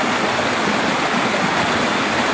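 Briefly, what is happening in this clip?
Flowing stream water rushing steadily.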